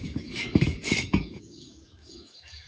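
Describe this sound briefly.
Light knocks and clatter.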